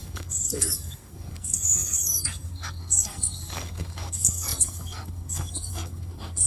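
A dog panting and scratching as it digs for rats, with many short scrabbling clicks. High warbling chirps sound every second or so.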